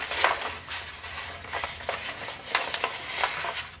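A sheet of Tant origami paper rustling in a series of short, scratchy strokes as hands fold it and press creases into it.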